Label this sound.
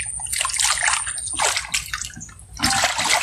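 water splashing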